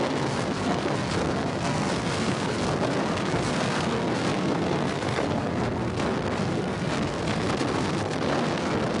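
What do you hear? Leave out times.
Steady wind rush buffeting the microphone of a camera in a moving car, over road noise from the car travelling at speed.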